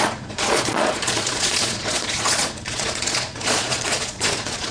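Plastic cereal bag liner crinkling as it is pulled open inside the cardboard box, with a sharp crack about a second in and irregular crackles after.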